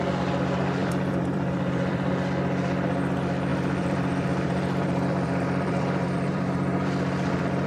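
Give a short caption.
Fishing boat's engine running with a steady, unchanging drone.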